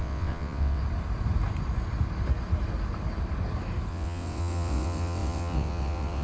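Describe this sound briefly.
Heavy semi-trailer truck's diesel engine running as the truck drives in and manoeuvres, its engine note rising and falling.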